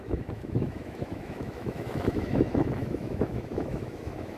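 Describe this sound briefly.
Outdoor crowd ambience: a steady low rumble of wind buffeting the phone's microphone, with faint voices of people nearby in the background and a faint steady hum.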